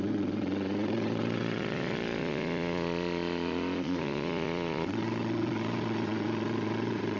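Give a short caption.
Motorcycles riding under way, a Harley-Davidson Fat Bob and a Yamaha R7, engine pitch rising and falling with throttle and gear changes; the sound jumps abruptly several times.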